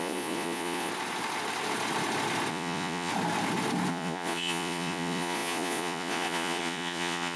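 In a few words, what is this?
dump truck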